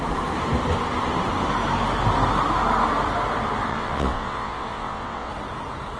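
Steady rushing hiss of a passing vehicle, swelling to a peak about halfway through and then fading. A single sharp click sounds about four seconds in.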